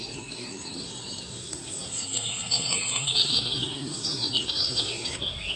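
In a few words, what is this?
songbird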